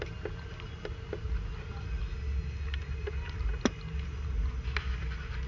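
Outdoor field ambience: a steady low rumble with scattered soft clicks and one sharp click about three and a half seconds in.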